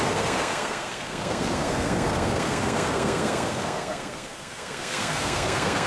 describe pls
mar llafranc close perspective sea waves
perspective, close, waves, sea, mar